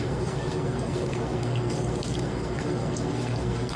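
Hot dye water in a large stockpot, with scattered small drips and bubbling pops as a wig is moved through it with metal tongs, over a steady low hum.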